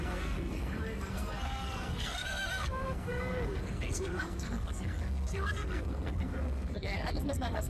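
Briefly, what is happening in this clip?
Moving car's steady low road rumble, with several indistinct voices talking and calling out over it.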